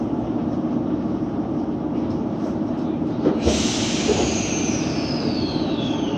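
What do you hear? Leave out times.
Tokyo Metro 07 series subway car standing with a steady hum in the cabin.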